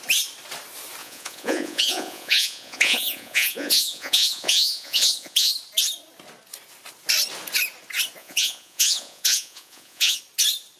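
Baby macaque screaming in distress, a rapid run of short, high-pitched shrieks, several a second and many falling in pitch, as an adult female holds it down and bites it.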